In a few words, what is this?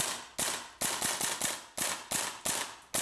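airsoft rifle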